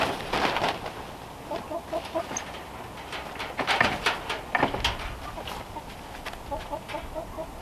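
A hen clucking in two quick runs of short low notes, about a second in and again about six seconds in. Between them, louder crackling bursts as a plastic tarp is handled and pulled tight.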